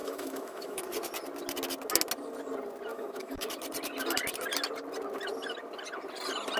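A metal ladle scraping and stirring tomato sauce in a metal pan over a wood fire, with many sharp crackling ticks from the fire. There is a louder knock about two seconds in.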